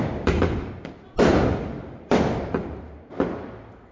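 Firecrackers bursting: six or so sharp bangs at uneven intervals of about half a second to a second, each fading out in an echo.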